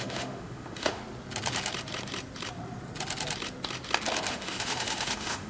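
Camera shutters firing in rapid bursts, several runs of fast clicking lasting about a second each. Two sharper single knocks stand out, one at about a second in and one at about four seconds in.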